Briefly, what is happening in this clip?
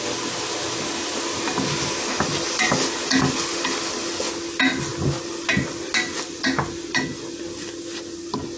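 Wooden spoon stirring chopped onion in a stainless steel pot, knocking and scraping against the pot at irregular moments. Under it the onion sizzles softly as it sautés in olive oil.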